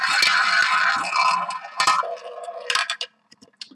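Ball of a small tabletop roulette wheel rolling around the spinning bowl with a continuous rattle, knocking sharply a few times as it clatters over the pocket dividers, then coming to rest a little after three seconds in.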